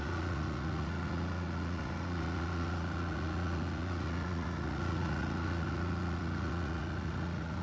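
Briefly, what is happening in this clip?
Car driving at a steady speed: a constant engine hum with road noise, with no revving or change in pitch.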